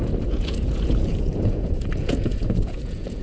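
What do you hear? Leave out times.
Wind rumbling on the microphone and water lapping around a small inflatable boat, with a few light knocks and rustles as a wet mesh shrimp trap is hauled aboard.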